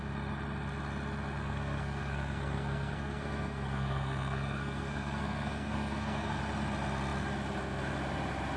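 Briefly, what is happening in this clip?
Kubota M6040 tractor's diesel engine running steadily under light load as it pulls a loaded trailer through mud.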